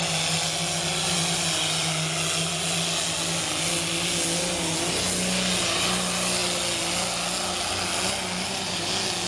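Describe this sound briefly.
Modified John Deere pulling tractor's diesel engine held at full throttle under heavy load as it drags a weight-transfer sled down the track. The engine note is loud and steady, with a high whine above it.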